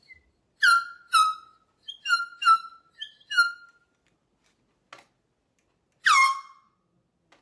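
Handheld canned air horn sounded in a string of about seven short toots, each sliding slightly down in pitch, then one longer blast near the end.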